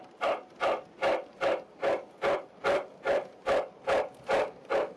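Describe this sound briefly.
O gauge model train running along the track.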